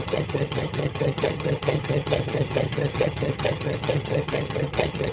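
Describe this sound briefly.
The engine driving a small water-well boring rig running steadily, with a fast, even knocking beat.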